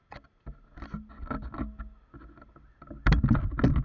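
Knocks, bumps and rubbing on the camera body as it is handled or jolted on its mount, in a quick irregular run, loudest about three seconds in.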